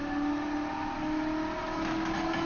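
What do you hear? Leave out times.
311 series electric multiple unit heard from inside the car, its traction motors and VVVF inverter whining in several tones that climb steadily in pitch as the train accelerates.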